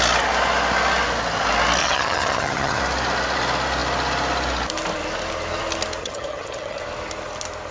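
MTZ-82 tractor's four-cylinder diesel engine running with a steady low drone, swelling briefly near the start and again about two seconds in. About five seconds in the engine sound drops and grows quieter, with a few scattered sharp clicks near the end.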